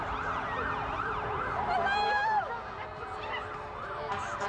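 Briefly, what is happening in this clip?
Emergency vehicle siren: a slow wail dips and rises.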